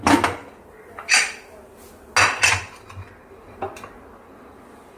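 Aluminium pressure cooker being opened by hand after cooking: its lid is worked free and lifted off, with about six sharp metal clanks and knocks over the first four seconds.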